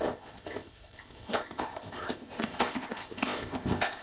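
A cardboard box being opened by hand: the lid's tabs are worked out of their slots and the lid is lifted, giving scattered light scrapes, rustles and small knocks that grow busier in the second half.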